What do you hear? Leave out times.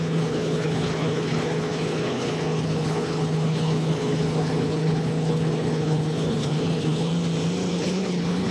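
Ford pulling tractor's diesel engine at full throttle, dragging a weight-transfer pulling sled: a loud, steady high-revving drone.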